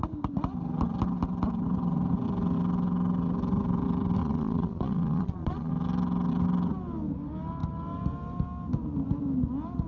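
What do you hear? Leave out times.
Several sport motorcycle engines held together against the rev limiter, with a dense crackle of exhaust pops and bangs.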